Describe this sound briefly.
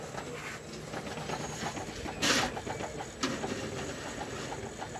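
Small electric motor and gears of an RC rock crawler's winch whirring as it pulls the truck up onto another RC car's body.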